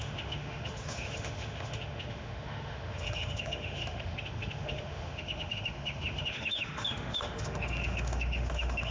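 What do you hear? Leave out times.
Ducklings peeping.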